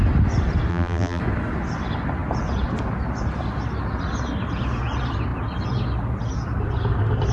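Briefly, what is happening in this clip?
Small birds chirping and calling repeatedly, over a steady low rumble of street traffic.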